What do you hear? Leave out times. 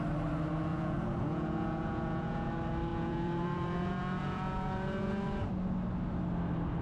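Race car engine heard from inside the car at racing speed.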